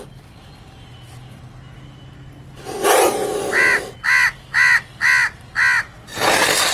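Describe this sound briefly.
Crows cawing in runs of short, harsh calls, four or five in a row at a time. Between them come a few louder bursts of rough, hiss-like noise.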